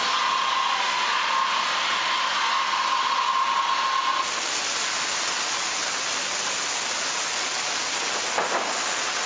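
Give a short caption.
Industrial band sawmill cutting a log: a loud, steady whir of the band blade through the wood.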